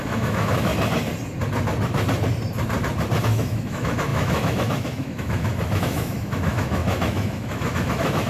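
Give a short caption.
Intermodal freight train's cars rolling past close by, wheels clacking over rail joints in a steady, regular rhythm over a continuous rumble.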